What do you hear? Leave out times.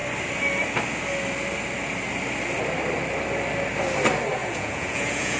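Crawler excavator's diesel engine and hydraulics running as the machine travels on its tracks, with a whine that rises and falls. A few sharp metallic clanks break through.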